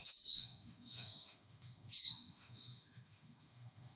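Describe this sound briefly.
Female white-eye (pleci) calling, a recording of the kind played as a lure to make male pleci answer and sing.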